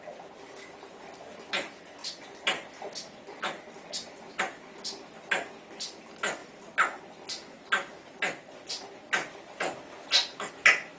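A steady beat of short, sharp clicks, about two a second, some higher and some lower, starting about a second in and getting louder toward the end.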